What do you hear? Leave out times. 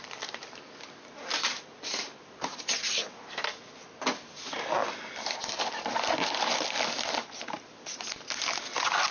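Trading card pack wrappers from a Topps Allen & Ginter box crinkling and tearing as hands open packs, in many short irregular rustles.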